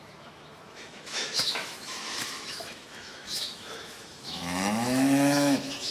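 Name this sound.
cow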